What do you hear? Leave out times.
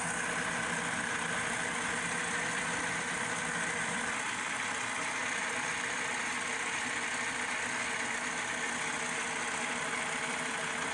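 CNC-converted Logan 12-inch lathe running under power, turning a metal pulley blank: a steady machine hum and whine with the sound of the cut.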